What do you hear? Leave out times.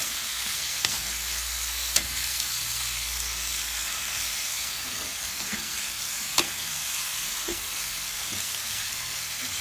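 Chicken pieces sizzling in a hot frying pan, a steady hiss, with a wooden spatula knocking and scraping against the pan now and then as they are stirred.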